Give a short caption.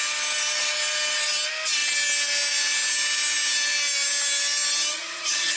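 Thickness planer running as rough wood boards feed through it: a steady motor hum and whine under the hiss of the cutterhead shaving the boards. The pitch of the hum jumps abruptly a few times.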